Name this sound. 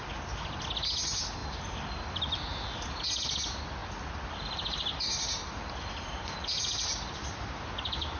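birds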